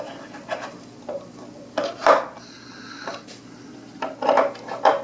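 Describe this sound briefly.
Screwdriver tightening bolts that fasten plywood seat shells to metal uprights: irregular metal clicks and short rubbing squeaks as the tip turns in the bolt heads, with a couple of louder knocks.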